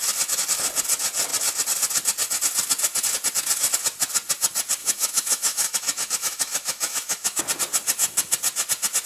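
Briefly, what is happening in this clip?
Zena Disco Flash White strobe firework (30-gram flash pot) burning: a fast, steady run of sharp flash pops over a hiss.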